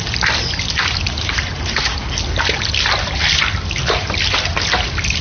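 Swimming pool water trickling and splashing: an irregular patter of small drips and splashes over a low steady rumble.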